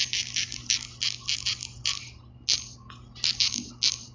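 Typing on a smartphone's on-screen keyboard: a quick run of sharp taps and clicks, then after a short pause one more tap and a few more in quick succession.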